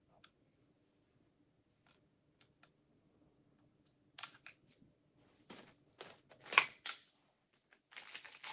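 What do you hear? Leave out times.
Scattered small clicks and taps of a cordless hair clipper's plastic housing and small parts being handled and fitted back together.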